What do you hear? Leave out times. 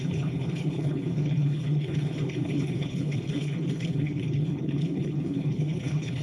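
A steady, even low rumble with a fainter hiss above it.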